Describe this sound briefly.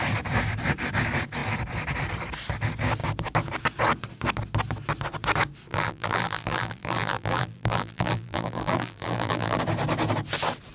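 Pencil scratching on sketchbook paper in short, irregular strokes as a drawing is sketched.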